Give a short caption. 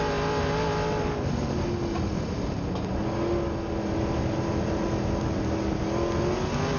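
B-Mod dirt track race car's V8 engine heard from inside the cockpit at racing speed, its pitch rising and falling several times as the car laps the track, with a steady rush of noise underneath.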